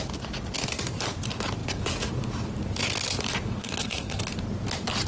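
Scissors snipping through folded paper: a series of short sharp snips, with a longer, noisier cut about three seconds in.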